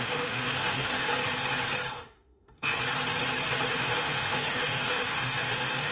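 Small electric mini food chopper whirring as its blade chops boiled gizzards fine. It stops about two seconds in, then starts again suddenly about half a second later.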